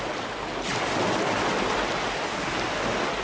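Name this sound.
ocean waves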